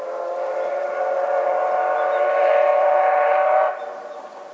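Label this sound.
steam whistle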